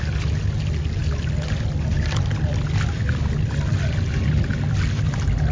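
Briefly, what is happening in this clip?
A crumbly sand-cement chunk breaking apart in the hands, its grit and crumbs pouring and splashing into a tub of water as many small ticks and a trickling hiss, over a steady low hum.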